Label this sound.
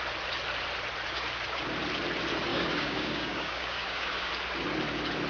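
stream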